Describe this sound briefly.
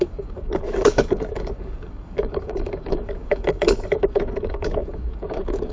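A crow cawing over and over, with sharp clicks and knocks scattered through.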